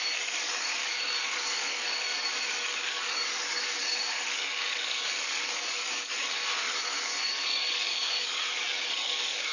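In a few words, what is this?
vacuum cleaner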